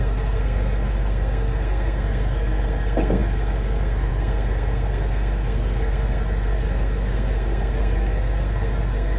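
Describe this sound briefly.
Steady low engine-like drone, like a motor idling, holding one level throughout.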